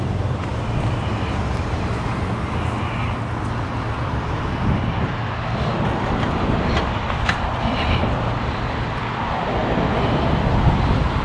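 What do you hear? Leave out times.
Steady wind rumble on the microphone of a moving bicycle, mixed with passing road traffic.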